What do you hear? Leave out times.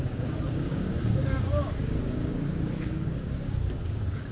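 Street traffic: motorcycle, tricycle and other vehicle engines running and passing close by as a steady low rumble, with people's voices mixed in.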